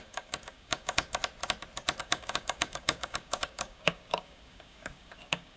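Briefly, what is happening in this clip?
Typing on a computer keyboard, mostly the same key struck over and over.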